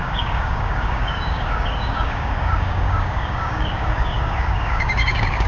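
Small birds chirping: a steady run of short, repeated chirps, with a quick trill of rapid notes near the end, over a low steady outdoor rumble.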